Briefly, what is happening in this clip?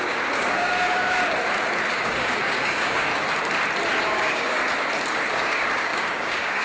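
An audience applauding steadily, dense clapping that begins abruptly and holds throughout, with a few faint voices in it.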